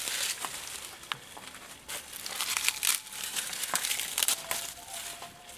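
Dry leaves and twigs rustling and crackling as they are grabbed and gathered by hand from a leaf-covered forest floor, with a few sharp snaps of twigs.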